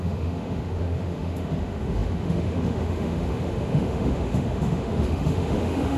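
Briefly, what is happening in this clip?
Nankai Koya Line electric train going by.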